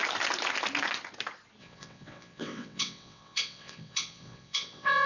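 Audience clapping that dies away after about a second and a half, then four evenly spaced drumstick clicks counting in, and near the end a rock band starts playing with keyboard, guitar and drums.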